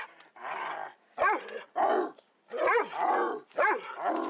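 Dog growling and barking in rough play, a run of loud barks and growls in quick succession.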